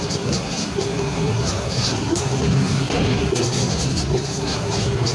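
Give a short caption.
Felt-tip marker writing on a whiteboard: a steady run of short, scratchy strokes and light squeaks as words are written out.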